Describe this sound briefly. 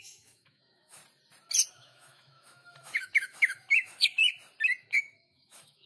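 Caged green leafbird (cucak ijo) singing: five phrases of quick, sharp chirping notes with short pauses between them, and a few faint clicks.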